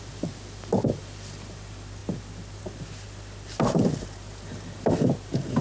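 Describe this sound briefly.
Irregular knocks and clunks, about ten spread unevenly.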